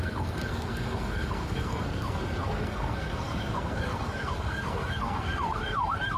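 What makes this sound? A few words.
siren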